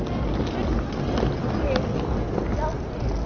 Fridays for Future demonstration is pasing-by, in a rather quiet passage at Haus der Kulturen der Welt.
(Sony PCM D50)